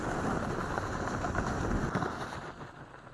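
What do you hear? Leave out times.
Homemade electric snow scooter riding over snow: a loud, noisy rush of its paddled drive track churning snow, mixed with wind on the microphone.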